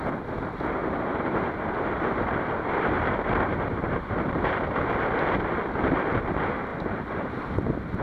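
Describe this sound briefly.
Wind rushing over the microphone of a camera on a moving bicycle, mixed with road and traffic noise.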